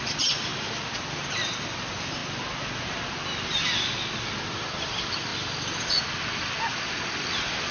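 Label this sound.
ambience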